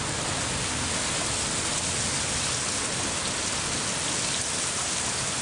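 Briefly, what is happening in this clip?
Heavy thunderstorm downpour: a loud, steady hiss of rain pounding on pavement and roofs.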